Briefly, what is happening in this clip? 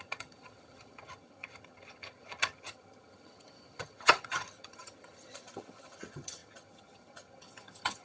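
Irregular clicks and knocks of plastic and metal as the underside of a Sony Vaio laptop is worked on by hand, with its hard drive in a metal caddy lifted out of the drive bay.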